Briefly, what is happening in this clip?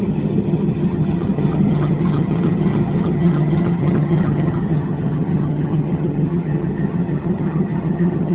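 WDM-3D diesel-electric locomotive passing.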